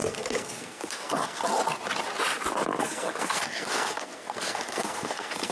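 Cardboard box and packing material being handled and opened: irregular rustling, scraping and crackling with many small clicks.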